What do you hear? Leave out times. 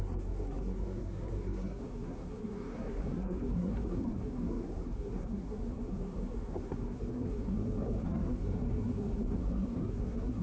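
Steady low rumble of a car driving on a town road, engine and tyre noise heard from inside the cabin through the dash cam's built-in microphone.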